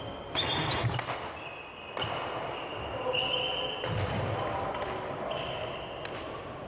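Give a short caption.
Badminton doubles rally: sharp racket hits on the shuttlecock and thudding footfalls, with court shoes squeaking on the sports-hall floor, repeated throughout.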